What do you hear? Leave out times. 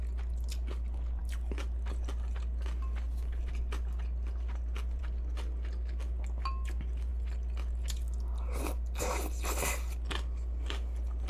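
Close-miked eating of yeolmu naengmyeon, cold noodles with crunchy young radish kimchi: steady chewing and crunching.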